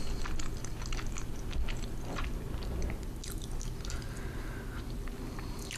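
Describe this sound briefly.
Close-miked chewing of pernil (roast pork) with rice and beans: wet mouth sounds and many small clicks and crackles.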